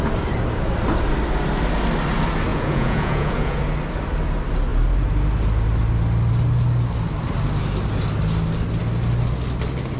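Busy road traffic passing close by: the steady low engine hum of heavy vehicles with tyre noise, the noise swelling a second or two in.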